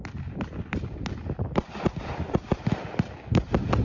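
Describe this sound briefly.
A 1500-gram Pro Series Finale Box multi-shot firework cake firing in rapid volleys: launch thumps and aerial bursts with a dense crackle of small reports.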